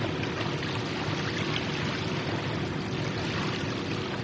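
Steady rush of flowing water, with a faint steady hum beneath it.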